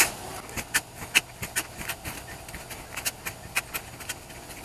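A shovel scoops and throws a load of dirt onto a pit of hot coals and rocks. Then come faint, irregular clicks and crackles, about two or three a second.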